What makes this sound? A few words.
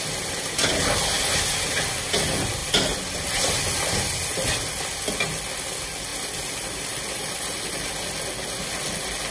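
wok cooking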